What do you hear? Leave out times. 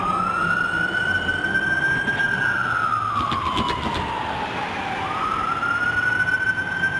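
Fire engine's siren on a slow wail.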